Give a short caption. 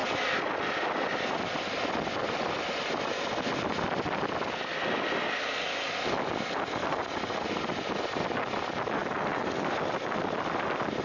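BMW F800GS adventure motorcycle riding a gravel road: the parallel-twin engine running steadily, mixed with wind and the crackle of tyres on loose stones.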